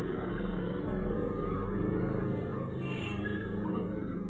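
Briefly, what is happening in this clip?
Road traffic at night: passing cars with their engines running, a steady low sound.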